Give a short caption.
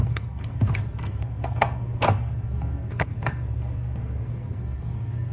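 Plastic parts of a handheld steam cleaner handled and fitted together: irregular clicks and knocks as the hose, flat nozzle and microfiber pad go on, over a steady low hum.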